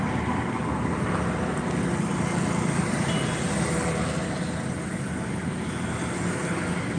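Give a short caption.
Road traffic: motor vehicles driving past with engines running, a steady mix of engine hum and road noise.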